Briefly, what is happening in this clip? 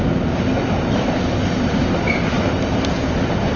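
Freight train of intermodal container wagons rolling past at steady speed: a continuous low rumble of wheels on rail with light clatter.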